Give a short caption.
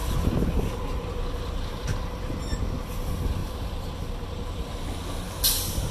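A heavy forklift's engine running under load as it moves a large boat, with a steady low rumble and a steady whine.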